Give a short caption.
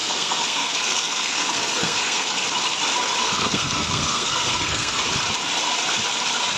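Heavy rain with hailstones pelting down, a steady dense hiss of rain and hail hitting the ground and water.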